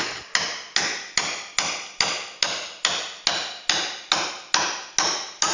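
Hammer striking a metal fastening rod to drive it through a wooden boat's new stem into the apron. Steady, even blows, about two and a half a second, each with a short ring, stopping just before the end.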